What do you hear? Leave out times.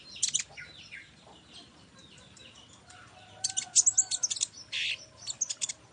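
Male Van Hasselt's sunbird (kolibri ninja) singing.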